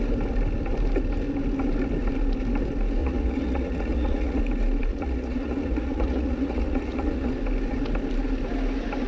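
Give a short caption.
Steady drone with a low rumble from a bicycle ride picked up by a GoPro action camera, keeping an even level throughout.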